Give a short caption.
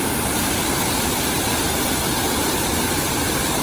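Muddy Mekong River water churning over the Sopheakmit Waterfall rapids: a loud, steady roar of rushing whitewater, heaviest in the low rumble.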